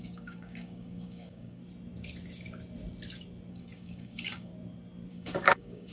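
Water trickling and dripping from a plastic measuring cup into a mixing bowl, in small scattered splashes. A sharp double clack about five and a half seconds in is the loudest sound.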